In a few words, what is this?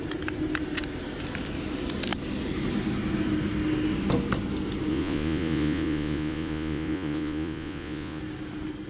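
mechanical hum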